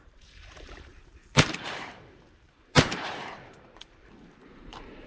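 Two shots from a 28-gauge shotgun, about a second and a half apart, each with a short trailing echo.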